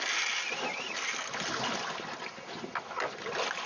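Sea water washing against a small boat's hull, with wind on the microphone. It is loudest in the first two seconds, and a few sharp knocks come about three seconds in and once more shortly before the end.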